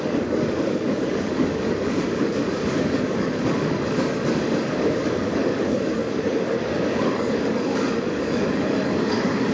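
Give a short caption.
Freight cars of a manifest train rolling past on the near track: a loud, steady rumble of steel wheels on rail with faint clicks.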